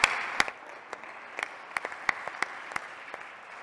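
Audience applauding, with evenly spaced claps about three a second running through it; the applause drops sharply after the first second and then fades out.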